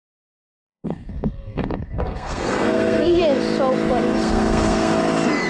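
After about a second of silence, a few sharp knocks, then an electric pressure washer running: a steady motor-and-pump hum with the hiss of the spray.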